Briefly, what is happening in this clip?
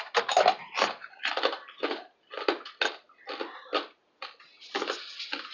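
Crisp, hard-cooked bacon strips crackling as they are handled and pushed into place on a burger, in a run of short, irregular crunches.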